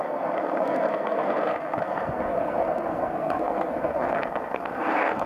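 Skateboard wheels rolling over rough asphalt: a steady rolling rumble with a few small ticks from cracks and grit under the wheels.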